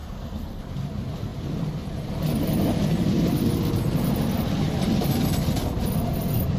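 Bombardier CR4000 Flexity Swift tram running on ballasted track, its wheels rumbling on the rails. It gets louder as it comes alongside about two and a half seconds in, then stays loud as the cars pass, with a faint high-pitched whine above the rumble.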